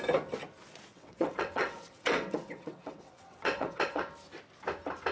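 Rear brake rotor being pushed by hand over the hub studs and the parking brake shoes, clattering and scraping metal on metal in four short bouts.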